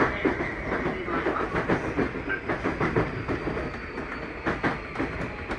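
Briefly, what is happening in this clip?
Tokyu 2020-series electric train heard from inside the car, running with its wheels clacking and knocking over rail joints and points. The running noise eases off as the train slows to a stop.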